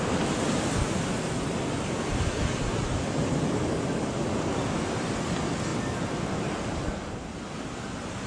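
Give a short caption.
Strong wind gusting through bamboo and garden trees, with wind rumbling on the microphone.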